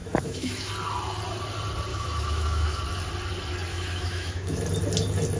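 Kitchen faucet running water into a glass measuring cup to fill it. The flow starts about half a second in and shuts off about a second before the end.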